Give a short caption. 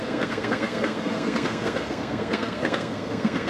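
BNSF intermodal freight train of truck trailers on flatcars rolling past at a steady speed: a continuous noise of steel wheels on rail with a run of clicks as the wheels cross rail joints.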